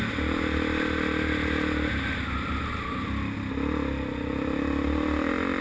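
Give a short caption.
Suzuki DR-Z400 dirt bike's single-cylinder four-stroke engine running under riding load, its revs rising and falling, with scattered sharp clicks.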